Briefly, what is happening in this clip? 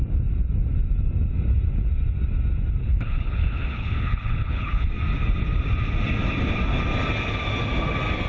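B-52 bomber's eight jet engines rumbling loudly as the aircraft lands and rolls out on the runway.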